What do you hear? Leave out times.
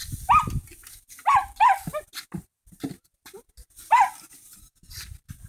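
A dog barking in short, sharp yaps, about five of them spread out, with patches of low rumble between.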